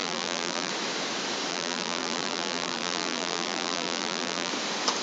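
Steady hiss of the voice-over recording's noise floor, with one faint click near the end.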